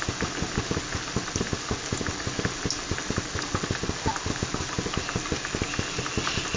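Shakarpare dough pieces deep-frying in hot ghee in a steel kadhai: faint, rapid, irregular bubbling and popping.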